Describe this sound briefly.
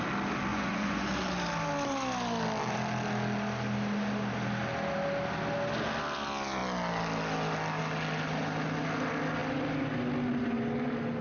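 Several race car engines passing in a pack, among them the Chrysler Viper GTS-R's V10, their notes dropping as they downshift and climbing again under acceleration.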